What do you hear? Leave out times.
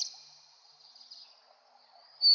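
Redstart singing.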